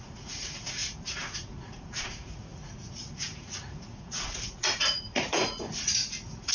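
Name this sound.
spray can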